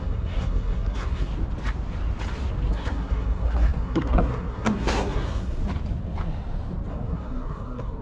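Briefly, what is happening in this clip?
Handling noise from boxes and objects being picked up and moved, with scattered knocks and clicks over a steady low rumble and faint background voices.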